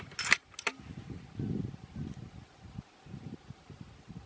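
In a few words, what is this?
rifle shot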